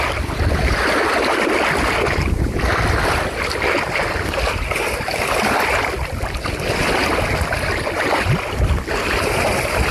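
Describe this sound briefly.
Water rushing and splashing along the hull of a sailboat under way, with wind buffeting the microphone; the noise swells and eases without letup.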